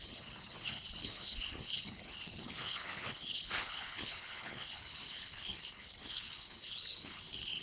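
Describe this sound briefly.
Crickets chirping in a fast, even rhythm.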